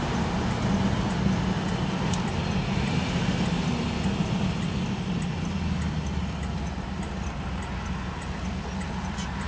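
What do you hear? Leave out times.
1969 Camaro Z/28's 302 small-block V8 heard from inside the car while driving.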